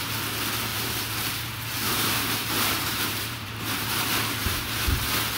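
Thin clear plastic bag rustling and crinkling as hands work it off a full-size football helmet, in uneven swells.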